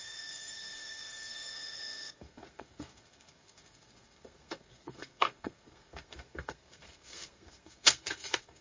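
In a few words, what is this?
wooden bars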